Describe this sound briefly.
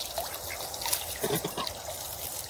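Pekin ducks and Danish geese dabbling with their bills in shallow water at the pond's edge.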